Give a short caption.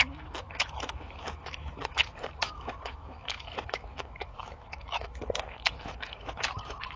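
Close-up eating sounds of boiled pig's head and crunchy raw vegetables.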